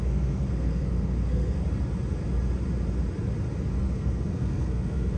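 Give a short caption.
Steady low rumble of an airliner in flight, heard from inside the passenger cabin.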